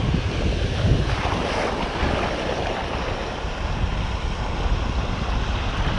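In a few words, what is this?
ocean surf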